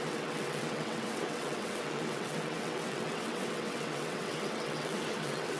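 Wet sandpaper rubbed by hand in straight strokes over the clear coat of a painted motorcycle part: a steady scratchy hiss, with a low steady hum beneath it.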